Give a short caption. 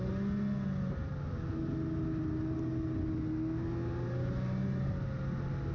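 Snowmobile engine running steadily while riding along a groomed trail, heard from aboard the sled.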